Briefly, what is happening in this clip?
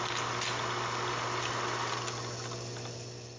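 Film projector running: a steady mechanical whir with a low hum and scattered clicks and crackle.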